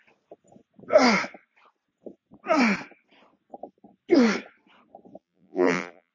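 A man's forceful grunting exhalations, one with each swing of a 48 kg kettlebell, five in a row about a second and a half apart, each sliding down in pitch: the breathing of heavy, tiring effort.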